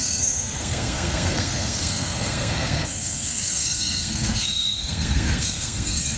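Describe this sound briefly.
Double-stack intermodal well cars rolling past: a steady low rumble of steel wheels on rail.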